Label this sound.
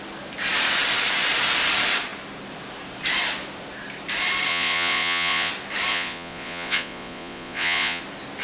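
toy motor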